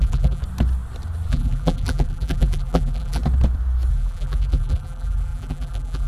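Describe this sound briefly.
Computer keyboard typing.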